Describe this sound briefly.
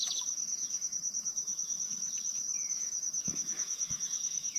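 Insects trilling steadily at a high pitch, with bird calls over them: several short falling chirps.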